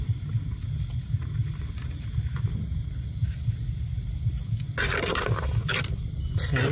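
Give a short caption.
Night insects chirp steadily with an even, fast pulse over a low rumbling background noise.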